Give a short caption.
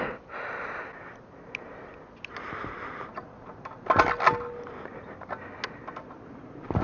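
Irregular knocks, clatter and scrapes from a pit bike being handled and rolled on concrete with its engine not running.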